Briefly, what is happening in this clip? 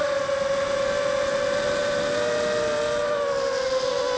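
Brushless motors and propellers of a 260-size FPV racing quadcopter whining, heard through its onboard camera.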